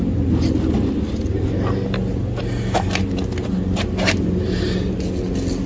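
Steel garden fork rocked back and forth in dry leaf mulch: rustling and scraping of tines through leaves and soil, with a few sharp clicks and ticks about halfway through. A steady low hum sits underneath.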